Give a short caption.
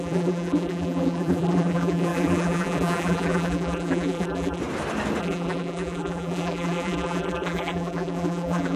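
Freight train tank cars rolling past, steel wheels clicking and clacking over the rail joints over a steady rumble.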